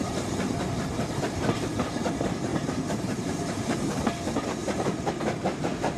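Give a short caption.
Moving train heard from an open carriage window: the steady rumble of the coaches with a continuous clatter of wheels over the rail joints.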